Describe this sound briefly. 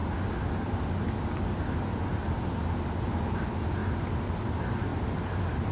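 Crickets trilling faintly and steadily in the background, one continuous high-pitched trill with a few faint higher chirps.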